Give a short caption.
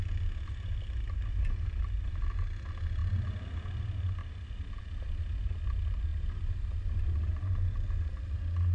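Land Rover Discovery 2 driving slowly along a rutted mud trail: a steady low rumble of engine and running gear, with faint light rattles.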